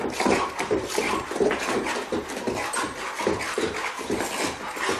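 Boxer dog panting hard in quick, uneven breaths, out of breath after a long run of chasing.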